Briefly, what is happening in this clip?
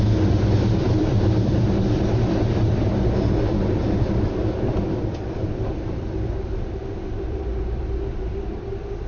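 Osaka Metro subway train with GTO-thyristor inverter control running between stations, heard from inside the car: steady wheel-and-rail rumble with a constant low hum from the traction drive.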